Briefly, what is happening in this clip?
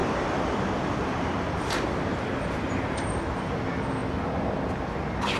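Street traffic noise.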